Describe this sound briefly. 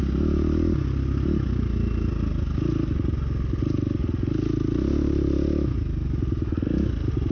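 Small motorbike engine running under way, its note rising and falling as the throttle is worked and eased off.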